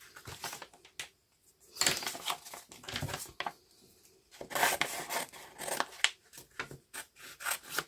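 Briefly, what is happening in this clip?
Scissors cutting small squares out of a sheet of acrylic-painted paper, in a run of short snips and paper rustling as the sheet is turned and handled.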